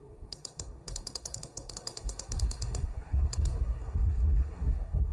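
Runs of quick, evenly spaced light clicks, about ten a second, from computer controls being worked while photo-editing sliders are adjusted. In the second half a low rumble is the loudest sound.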